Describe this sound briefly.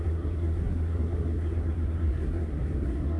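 Car engine and tyre/road rumble heard from inside the moving car, cruising steadily.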